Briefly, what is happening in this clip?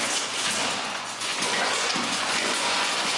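Steel plate armour clanking and clattering as two armoured fighters clash and grapple, with many sharp metallic knocks of blows and impacts throughout.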